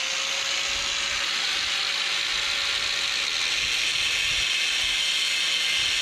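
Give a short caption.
Electric angle grinder running and grinding a steel railroad spike, a loud steady grinding with the motor's steady whine.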